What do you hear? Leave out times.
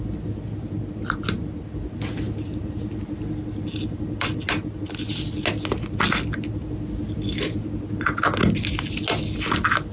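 Hands handling small plastic cosmetic bottles and containers: scattered clicks and taps of caps and plastic.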